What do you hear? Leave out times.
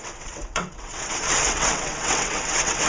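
Sewing machine stitching the burrito-roll seam of a parafoil kite: a fast, steady rattle of needle strokes over the motor's hum.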